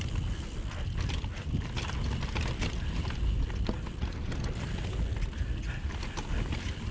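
Wind buffeting a GoPro's microphone on a fast downhill mountain bike run, with a steady stream of rapid clicks and rattles from the bike clattering over rough trail.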